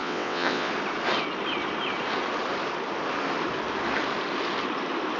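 Steady rush of flowing river water, with a few faint high chirps about one and a half seconds in.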